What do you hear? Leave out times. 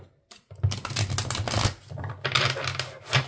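A deck of oracle cards being shuffled by hand: rustling card handling.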